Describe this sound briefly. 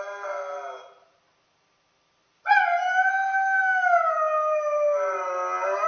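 A Weimaraner howling while left home alone.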